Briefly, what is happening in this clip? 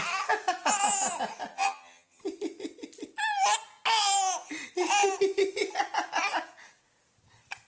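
Baby laughing in long bouts.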